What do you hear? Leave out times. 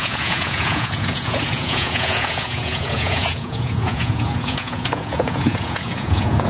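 Water pouring and splashing while eels and a wooden chopping board are rinsed.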